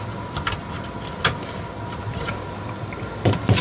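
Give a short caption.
Small clicks and light taps from a flat ribbon cable being handled and plugged into a circuit-board connector.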